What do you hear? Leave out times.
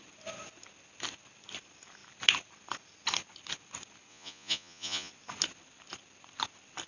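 Close-miked chewing of a soft white-bread sandwich filled with chocolate cream.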